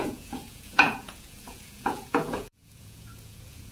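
A spatula stirring boiled rice ada and chana dal in ghee in a non-stick pan: a run of irregular scrapes against the pan, the loudest about a second in. It cuts off abruptly after about two and a half seconds, leaving only a faint steady hiss.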